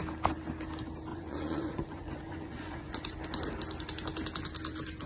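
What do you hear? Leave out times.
Guinea pigs crunching dry pellets at a food bowl.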